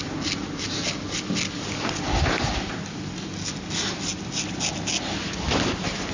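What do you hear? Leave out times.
Cut-throat razor scraping through lathered beard stubble, a dry crackle of short strokes.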